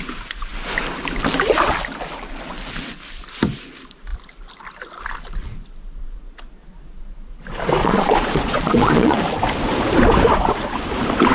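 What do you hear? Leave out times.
Kayak paddle strokes.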